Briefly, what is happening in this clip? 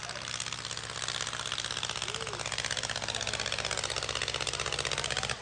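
Engine of a 1910 Hanriot monoplane running hard with a rapid, even beat as it flies low past, growing louder.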